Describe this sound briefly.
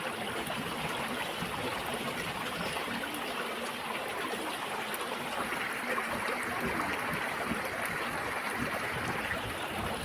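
Shallow stream water running steadily.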